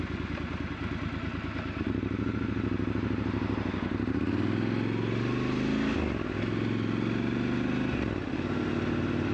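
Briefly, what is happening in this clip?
Triumph Scrambler 1200 XC's 1200 cc parallel-twin engine running as the motorcycle rides along.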